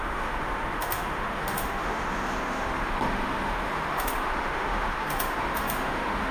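About ten faint, irregular clicks of a computer mouse or keyboard over a steady low room hiss and hum.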